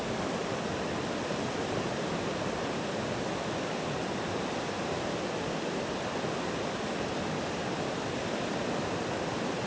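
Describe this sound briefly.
Fast mountain river rushing over rapids: a steady, even wash of water noise.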